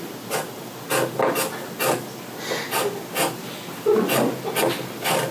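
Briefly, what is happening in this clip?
Scissors snipping through a folded cotton T-shirt to cut a slit.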